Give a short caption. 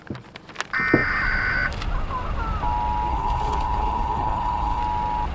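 Emergency broadcast alert tones.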